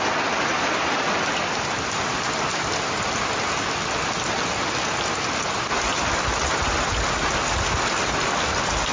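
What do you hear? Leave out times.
Steady rain falling on the forest and the hut roof, with drips coming off the roof edge.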